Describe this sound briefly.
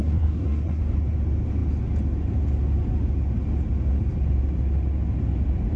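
Boeing 737 MAX 9 heard from inside the cabin beside the wing during its takeoff roll: its CFM LEAP-1B engines run at takeoff power as a loud, steady low roar, with the rumble of the wheels on the runway.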